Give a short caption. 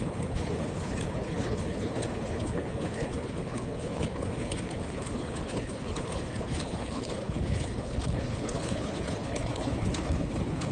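G scale model freight train rolling along its track: a steady rumble of wheels on the rails with faint fine clicking.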